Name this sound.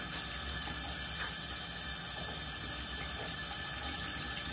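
running water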